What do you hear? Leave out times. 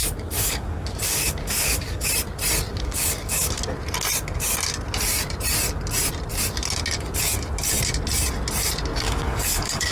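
Aerosol spray can of blue metallic paint spraying onto a plastic part in many short, rapid hissing bursts.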